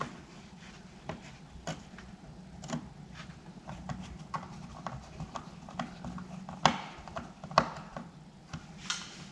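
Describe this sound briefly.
Small hand screwdriver driving screws to fasten a plate into the plastic housing of a Philips DreamStation CPAP machine: irregular light clicks and taps of the tool, screws and plastic.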